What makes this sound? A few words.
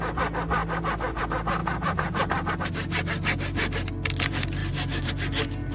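hand saw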